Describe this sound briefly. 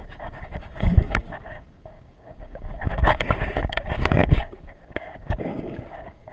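Muffled, uneven swirl of river water picked up by a submerged camera, broken by sharp knocks and clatters a handful of times.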